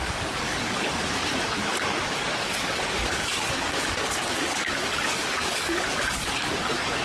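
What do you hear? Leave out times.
Shallow water sloshing and dripping as a wet cast net is hauled in through the water and gathered up, with scattered small splashes.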